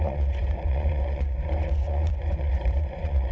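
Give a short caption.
Steady low rumble of wind on the microphone and a fat bike's tyres rolling over snow-covered lake ice, with faint crunching ticks throughout.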